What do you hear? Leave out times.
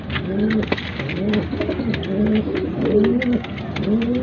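Red Amritsari pigeons cooing over and over, a string of low rolling coos, each rising and falling, with scattered light clicks.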